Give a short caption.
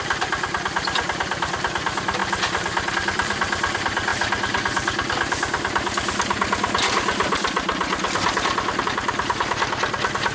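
Two-wheel hand tractor's single-cylinder diesel engine running steadily with a rapid, even firing beat, with a few sharp clicks over it.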